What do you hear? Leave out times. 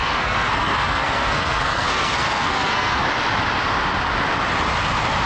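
Road traffic passing on the adjacent multi-lane road, mixed with wind rumble on a bicycle-borne action camera.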